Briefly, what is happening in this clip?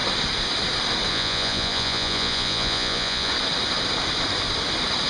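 Steady roar of the Oules de Freissinières geyser waterfall pouring down the canyon rock, heard from right inside its spray.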